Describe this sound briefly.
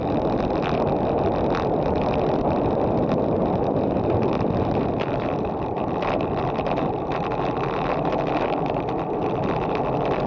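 Wind rushing over a bike-mounted camera's microphone.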